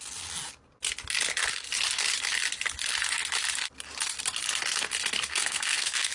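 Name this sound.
plastic wrapper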